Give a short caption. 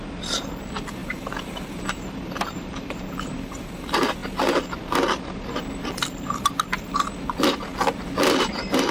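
Close-up mouth sounds of a person eating with their fingers: chewing, smacking and small wet clicks over a steady low hum.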